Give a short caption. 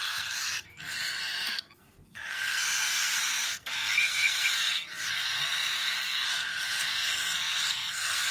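Cockatiel chicks begging for food with long runs of raspy, hiss-like calls broken by short pauses.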